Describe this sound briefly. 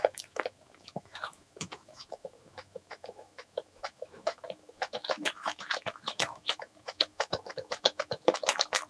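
Close-miked chewing of a crunchy snack.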